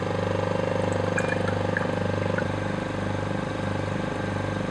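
Vacuum pump running steadily for vacuum filtration, a low pulsing hum, with a few faint ticks of liquid in the filter flask in the first seconds.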